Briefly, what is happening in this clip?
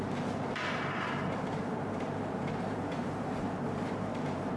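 Cloth wiping a whiteboard over a steady background hum.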